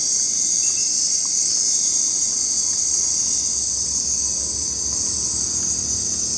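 Nighttime insect chorus in tropical forest: a steady high-pitched trill with shorter chirps repeating above it, and one louder chirp about a second in.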